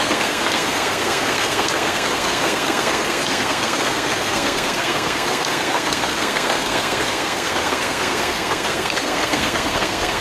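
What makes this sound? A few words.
rain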